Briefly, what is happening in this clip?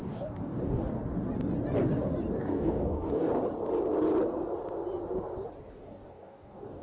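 An F-16 fighter jet's engine during a display pass.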